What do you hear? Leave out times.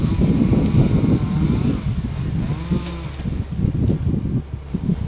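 Wind buffeting the microphone in loud, uneven gusts over the skyline yarder's engine, whose pitch rises and falls a few times as the carriage hauls a small tree along the cable.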